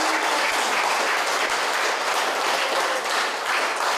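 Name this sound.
applause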